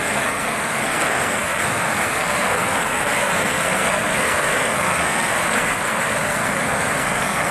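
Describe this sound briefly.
Fast river water rushing and churning through a weir's sluice gate, a steady noise that grows gradually louder.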